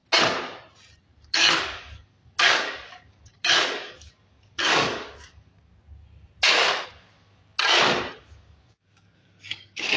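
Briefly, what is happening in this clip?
Steel shovel scraping across a concrete floor as it scoops into a sand-and-cement pile to mix mortar.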